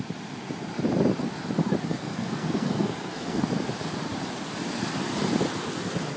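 Small waves breaking and washing in over sand in shallow water, with wind buffeting the microphone. The hiss of the wash grows louder around five seconds in.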